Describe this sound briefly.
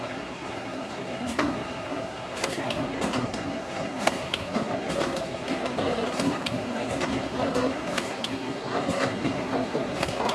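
LAB8501 can labelling machine running: a steady mechanical hum with frequent, irregular clinks and clicks as aluminium cans knock together and against the guide rails on the rotary tables and conveyor.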